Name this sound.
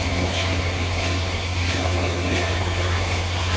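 machine hum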